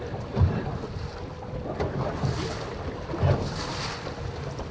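Wind buffeting the microphone and water washing against the hull of a small open fishing boat, over a faint steady motor hum. Two dull knocks, one under a second in and one about three and a half seconds in, and two short hissy swells of spray or gust.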